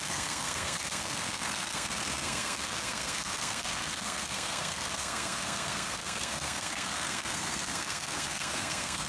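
Steady rain falling on a dome tent and the grass around it: an even hiss with scattered drop ticks.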